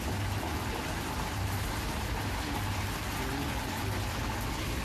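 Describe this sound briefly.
Hot oil sizzling and bubbling steadily in a commercial deep fryer as battered chicken fries.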